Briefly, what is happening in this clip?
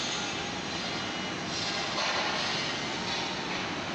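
Flytec T18 mini quadcopter's propellers buzzing steadily in flight.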